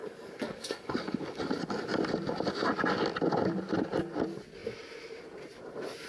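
Close scraping, rustling and irregular knocks of a person clambering through a narrow rock passage in an old copper mine, with clothing and gear rubbing against the rock. It is busiest and loudest in the middle, then settles to quieter shuffling near the end.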